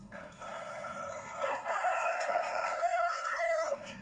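A rooster crowing: one long crow of about three and a half seconds, growing louder partway through and ending abruptly near the end.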